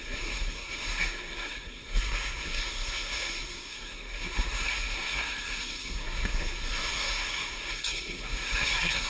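Skis hissing and scraping over groomed snow during a steady descent, with a low rumble of air buffeting the body-mounted camera's microphone and a sharp click near the end.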